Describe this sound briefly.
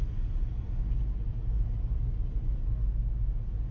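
Renault Megane 3 RS's turbocharged 2.0-litre four-cylinder engine idling, a steady low rumble heard inside the stripped, roll-caged cabin.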